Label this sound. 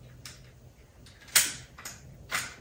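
model train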